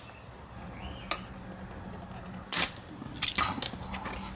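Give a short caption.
A metal putty knife prying at the plastic covers around Garmin instrument displays makes irregular sharp clicks and taps.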